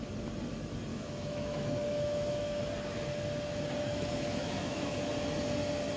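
A blower-type machine running steadily, with a steady whine that grows louder about one and a half seconds in.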